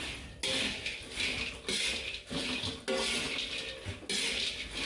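Metal spatula scraping and clanking against a metal wok as popcorn is stirred and turned, one stroke roughly every second and a quarter.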